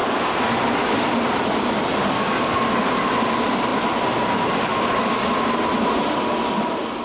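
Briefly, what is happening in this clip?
Keihan electric express train running through a station at speed.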